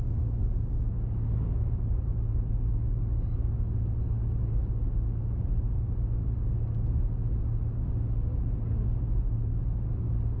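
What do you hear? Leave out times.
Car driving steadily, heard from inside the cabin: a constant low drone of engine and tyres with an even hiss of road noise above it.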